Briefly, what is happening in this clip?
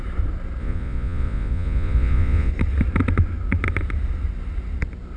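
Wind buffeting the microphone while skiing fast downhill, with skis hissing and scraping over packed snow.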